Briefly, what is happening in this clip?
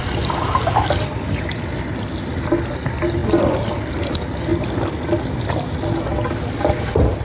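Bathroom sink tap running steadily while hands splash and wash under it.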